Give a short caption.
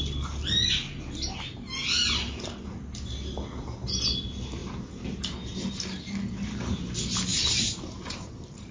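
Close-miked chewing and mouth sounds of a person eating rice and curry by hand, with fingers mixing and squishing rice on a plate. It comes as irregular soft clicks and rubs with a few brief squeaky sounds, and no speech.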